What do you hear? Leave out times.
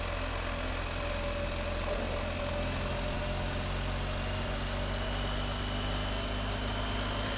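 BMW R1250GS Adventure's boxer-twin engine running steadily under way, heard from the bike itself together with road and wind noise.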